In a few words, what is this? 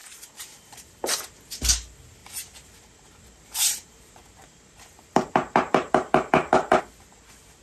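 packaging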